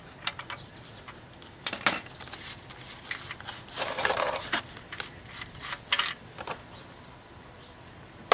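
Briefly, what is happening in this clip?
Metal clinks, taps and scrapes of a socket wrench being worked on a car's oil drain plug, with a few short bursts of rattling noise.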